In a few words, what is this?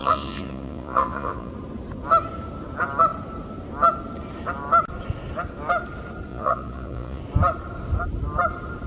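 goose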